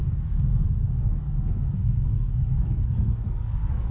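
1948 Chrysler Town & Country's straight-eight engine running at a steady cruise while driving, mixed with road and wind noise.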